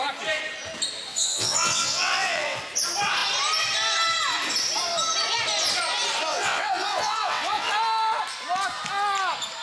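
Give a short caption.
Live basketball game in a gym: a basketball bouncing on the hardwood court and sneakers squeaking in many short high chirps, with players and spectators calling out, all echoing in the hall.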